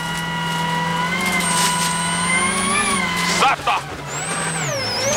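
Ford Focus RS WRC's turbocharged four-cylinder engine, heard from inside the cabin, held at high revs flat out. About five seconds in the revs drop sharply as the driver lifts and shifts down, then rise again.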